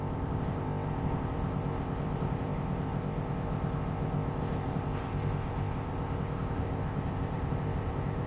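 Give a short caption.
City bus engine running with a steady drone over road noise, heard from inside the cabin while the bus is under way.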